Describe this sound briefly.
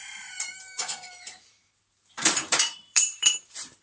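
Steel blacksmith tongs clanking against each other in a tool rack as they are handled.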